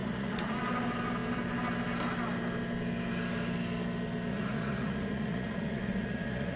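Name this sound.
robot arm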